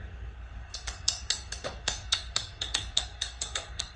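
Rapid run of light clicks, about five a second, starting about a second in, from the thin pages of a Bible being flicked through while searching for a chapter.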